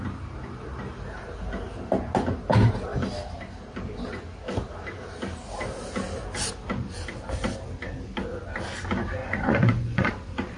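Antique Sessions eight-day mantel clock ticking softly. There is a sharp knock about two and a half seconds in, and a few louder clicks near the end as the minute hand is pushed round toward the hour.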